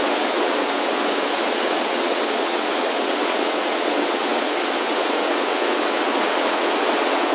Leaves rustle in the wind
Relaxed athmosphere of rustling leaves in the wind in a forest. Recorded during a short walk.
nature, trees, wind, rustles, leaves, tree, forest, birds, field-recording